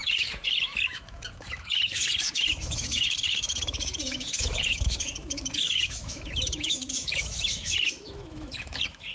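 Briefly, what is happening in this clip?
A flock of budgerigars chattering and chirping together, a dense, unbroken mix of many birds' calls.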